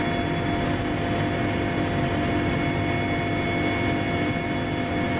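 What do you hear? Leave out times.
Helicopter engines and rotor heard from inside the cabin: a loud, steady drone with a few constant whining tones over it.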